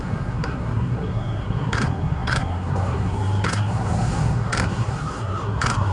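Steady low rumble of wind and camera handling, broken by about six sharp clicks at irregular intervals, like a camera shutter firing.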